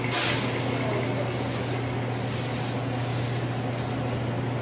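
Steady low hum and hiss of kitchen equipment and a lit gas burner, with a short rustling pour about half a second in as sugar is tipped from a steel bowl into a pot of water.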